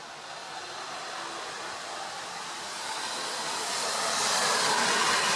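Steady hiss of falling rain that swells louder about four seconds in and stays loud.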